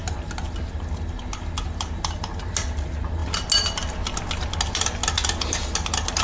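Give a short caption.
Wire whisk beating maida flour and milk into a thin dosa-style batter in a glass bowl, its wires clicking and tapping against the glass.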